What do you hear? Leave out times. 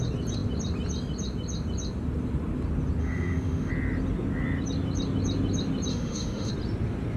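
City street ambience.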